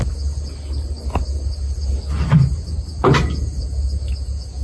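Steady high-pitched chirring of crickets and other insects, with two short knocks about two and a half and three and a quarter seconds in.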